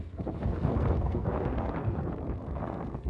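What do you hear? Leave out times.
Wind buffeting the microphone of a phone riding on a moving bicycle, with scattered small knocks and rattles.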